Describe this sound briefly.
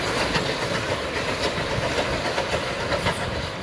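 Small steam tank locomotive and its old wooden carriages rolling past, wheels clicking over the rail joints.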